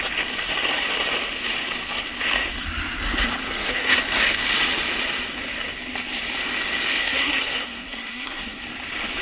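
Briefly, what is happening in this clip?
Snowboard sliding and carving on groomed snow.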